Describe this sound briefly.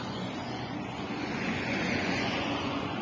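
Highway traffic passing close by.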